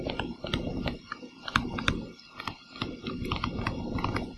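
Stylus tapping and scratching on a tablet screen while handwriting words: a quiet, irregular run of small clicks, several a second.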